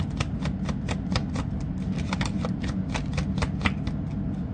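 A deck of tarot cards handled and dealt out by hand: a quick, irregular run of crisp card snaps and flicks.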